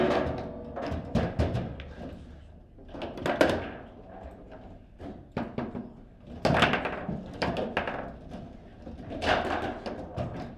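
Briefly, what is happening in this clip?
Foosball being played: the ball is struck by the plastic player figures and bangs off the table walls, with the rods clacking, giving irregular sharp knocks, some much louder hits among quicker small clicks.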